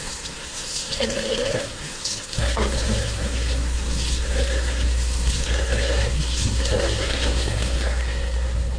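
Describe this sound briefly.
Water running steadily from a tap into a sink.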